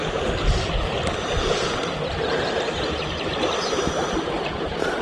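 Water of a small river flowing steadily past, an even rushing sound.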